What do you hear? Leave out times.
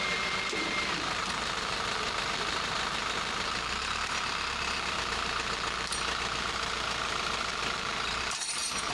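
Tow truck's engine running steadily while its winch drags a pickup truck out of a ditch.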